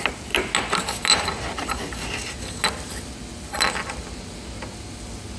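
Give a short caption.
Plastic drain plug being worked loose and pulled off a portable air conditioner's drain spout.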